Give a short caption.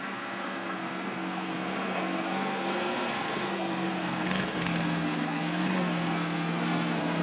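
GAZ-66 military truck's V8 petrol engine running under load as the truck pushes through mud and snow, a steady engine note whose pitch wavers slightly.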